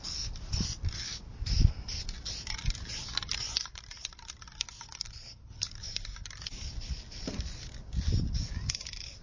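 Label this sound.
spray paint can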